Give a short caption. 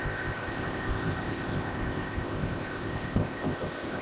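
ČD class 362 dual-system electric locomotive hauling a passenger train slowly into the station: a steady rolling rumble with a thin, steady high whine, and a few dull knocks as the wheels pass over rail joints and points.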